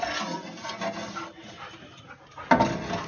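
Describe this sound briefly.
Stainless steel spatula scraping and clattering on a flat-top griddle as hash brown rounds are pushed across it.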